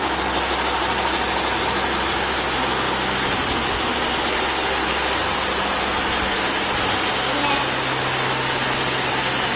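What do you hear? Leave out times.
Model trains running: a steady mechanical rumble of locomotive motors and wheels on the track, with a steady low engine-like hum throughout.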